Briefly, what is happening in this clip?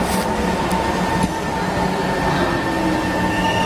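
Electric metro train pulling into the station platform and braking to a stop.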